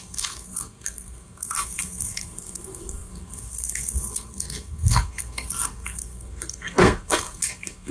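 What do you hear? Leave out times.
Close-miked eating of crunchy fried food: sharp bites and chewing.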